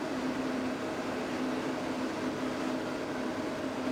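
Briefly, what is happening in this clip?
Mazak Integrex 200SY CNC turning and milling centre running a program: a steady machine hum with whining tones.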